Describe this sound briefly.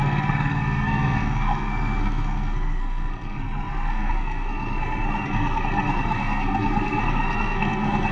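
Mercedes-Benz Vito van being driven: a steady run of engine and road noise, with the engine pitch gliding up and down a few times.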